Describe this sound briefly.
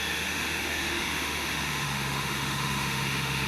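Kubota M6040SU tractor's diesel engine running steadily under load while its rear rotary tiller churns a flooded rice paddy, with splashing mud and water.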